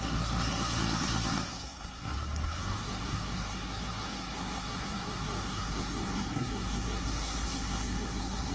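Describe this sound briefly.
JCB 3DX backhoe loader's diesel engine running steadily as the machine drives with a loaded front bucket.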